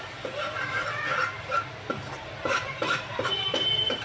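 A steel spoon stirring and scraping a flour-and-butter roux in a stainless-steel kadhai, with irregular metal clinks and scrapes against the pan several times a second.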